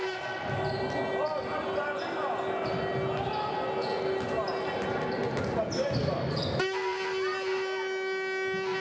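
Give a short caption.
Basketball game in a large reverberant sports hall: ball bounces and high sneaker squeaks on the hardwood court over crowd noise.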